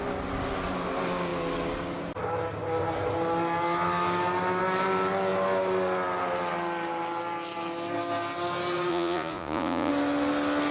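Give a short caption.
1960s GT and sports-racing cars accelerating one after another out of a corner at full throttle. Their engine notes rise and fall through the gears, and the sound changes abruptly between passes.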